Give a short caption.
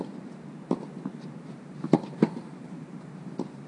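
Tennis ball hit back and forth in a rally.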